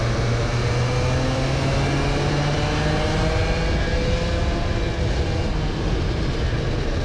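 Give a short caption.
A pack of cadet-class two-stroke kart engines, with the camera kart's own engine closest.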